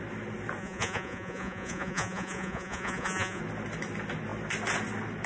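Irregular light clicks and crackles, a dozen or so, scattered over a steady low hum.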